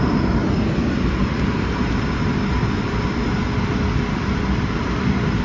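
Steady cabin noise inside an Airbus A220 taxiing after landing: an even low rumble of engines and airflow, with a faint steady hum.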